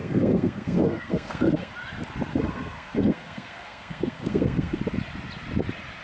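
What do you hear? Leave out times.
Gusty wind buffeting the camera's microphone in loud, irregular rushes with short lulls between them.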